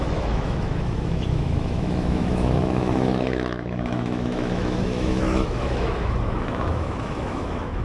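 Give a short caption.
Heavy street traffic close around a bicycle: engines of buses, jeepneys, motorcycles and cars running and passing.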